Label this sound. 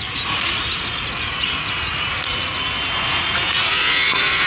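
RC airplane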